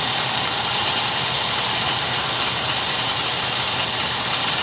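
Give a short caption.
Belt grinder running with a fine-grit belt while a steel knife blank cut from a circular saw blade is held against it: a loud, steady grinding noise.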